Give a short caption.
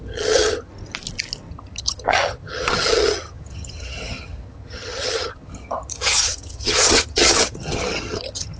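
Close-miked chewing and slurping of spicy black instant noodles.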